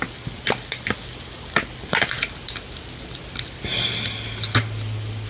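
Small scattered clicks and taps of earbuds and their packaging being handled while stuck earbuds are worked free, with one sharper click a little before four and a half seconds in. A low steady hum comes in about three and a half seconds in.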